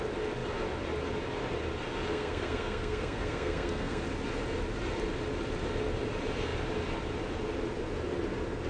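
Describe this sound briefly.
A steady low rumble with a faint held hum.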